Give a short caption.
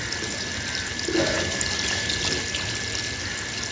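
Water pouring and trickling steadily into a goldfish tank, with a faint steady high tone alongside.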